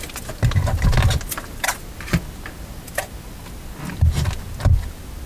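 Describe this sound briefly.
Plastic piping bag crinkling and rustling in the hands as glue is squeezed out of it into a glass bowl of slime, with many small clicks and a few dull knocks.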